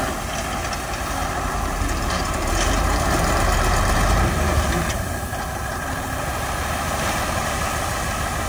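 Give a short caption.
Heavy diesel engine of a dump truck running while its raised bed tips out a load of gravel.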